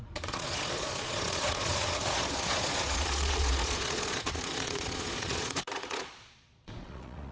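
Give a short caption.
Cordless drill running steadily, driving the screw of a bridge-style glue-pull dent puller to lift a crease in an SUV lift gate.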